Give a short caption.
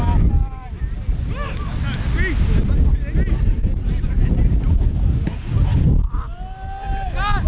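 Wind buffeting the microphone, a heavy low rumble throughout, with scattered distant shouts from footballers and spectators.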